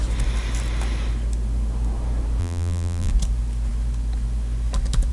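A few faint, isolated clicks from computer controls being worked over a steady low electrical hum, with two clicks close together about four and a half seconds in.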